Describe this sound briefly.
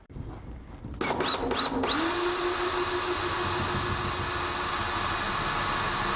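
Cordless drill driving screws into 2x4 wall framing to fasten a metal nest box.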